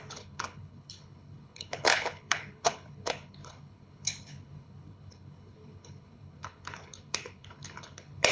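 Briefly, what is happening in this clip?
AA batteries being pushed into a plastic toy's battery compartment against its spring contacts: a run of sharp plastic clicks and small knocks, coming in clusters with short quiet gaps.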